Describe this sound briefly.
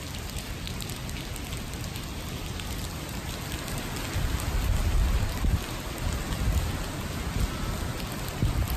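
Heavy typhoon rain pouring steadily onto a flooded road, an even hiss throughout, with a few low rumbling swells.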